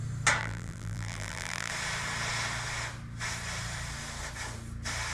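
Compressed air hissing into a Ford 2N tractor tire through an air chuck, in spurts with short pauses about three and five seconds in, after a sharp click about half a second in. The tire is being brought up to about 14 psi.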